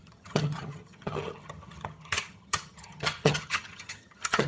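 Hard plastic clicks and knocks, irregular and sharp, as the two molded halves of a Traxxas TQi transmitter case are worked apart and handled.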